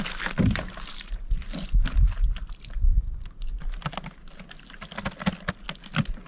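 Water poured from a plastic jerrycan into a plastic bottle and splashing on dry ground, with knocks from the plastic containers being handled and one heavy thump about one and a half seconds in.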